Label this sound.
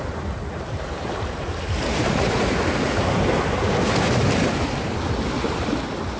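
sea waves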